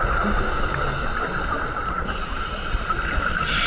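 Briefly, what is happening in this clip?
Scuba diver breathing through a regulator underwater.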